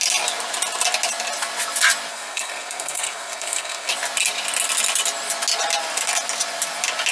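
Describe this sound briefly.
Screwdriver turning out the small screws of an Asus X441U laptop's plastic bottom cover, with many small clicks and light metallic clinks as the tiny screws are set down.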